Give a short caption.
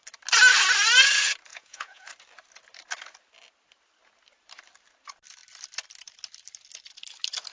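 Cordless electric ratchet whirring in several short bursts as it spins bolts out, its pitch sliding up and down as the motor speeds up and slows. Light metallic clinks and scrapes of loose bolts and tools come between the bursts.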